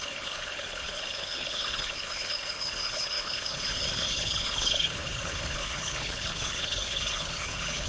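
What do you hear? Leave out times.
Night-time animal calls repeating at steady intervals over a steady hiss, raised in pitch and speed by the fourfold playback.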